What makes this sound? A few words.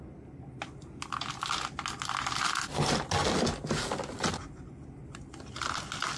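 plant handling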